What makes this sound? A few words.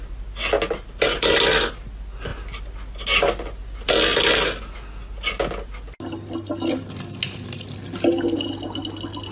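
metal bowl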